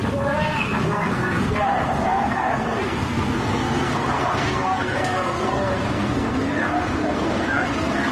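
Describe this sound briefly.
A pack of AMCA dirt-track speedway cars running together on the track at moderate revs, several engine notes overlapping and rising and falling as they circle.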